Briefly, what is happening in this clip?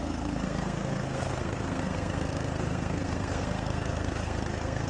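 PowerSmart 209cc gas walk-behind mower engine running steadily while being pushed across the lawn.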